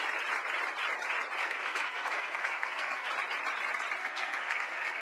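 A crowd applauding, a steady round of clapping from many hands.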